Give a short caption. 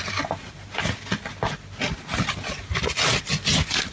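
Irregular crinkles and sharp clicks of card and plastic packaging being handled.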